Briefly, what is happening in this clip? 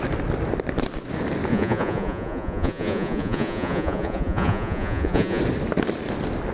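Aerial fireworks going off in a continuous din of crackling and rumbling.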